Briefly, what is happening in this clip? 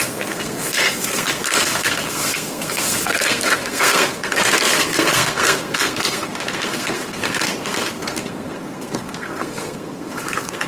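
Thin plastic bag crinkling and rustling as chicken breast is kneaded inside it with salt koji and the bag's mouth is twisted and tied.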